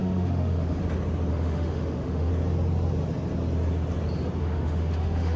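Cabin of a 2008 New Flyer D40LF diesel transit bus under way: the engine's steady low drone with road noise, easing off a little near the end.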